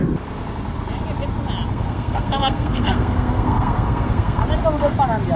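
Steady low rumble of roadside traffic, with short snatches of people talking.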